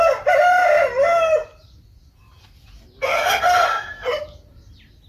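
Rooster crowing twice, each crow lasting about a second and a half, about three seconds apart.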